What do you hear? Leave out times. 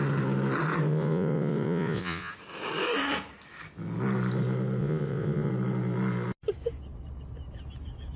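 Domestic cat growling low and continuously while guarding a stick in its mouth.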